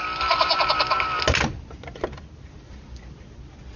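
The Bugs Bunny talking alarm clock's recorded voice plays through its small speaker over a steady tone, finishing its message. It stops with a sharp click about one and a half seconds in, followed by a couple of faint clicks.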